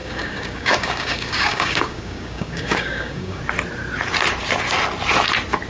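Sticker sheets being handled and shuffled over a planner: scattered paper crinkles and light taps, a handful of short sharp rustles spread through.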